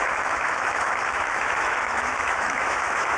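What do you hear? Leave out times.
Sustained audience applause.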